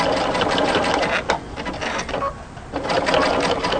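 Domestic sewing machine with a walking foot, stitching a wide decorative smocking stitch through minky plush binding in a fast, even rhythm. There is a sharp click about one and a half seconds in, a brief lull, and stitching resumes shortly before the end.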